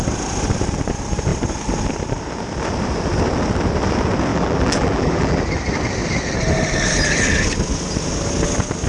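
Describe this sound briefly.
Go-kart engine heard from the driver's seat at racing speed, its revs rising along the straights and dropping for the corners, over a dense rumble.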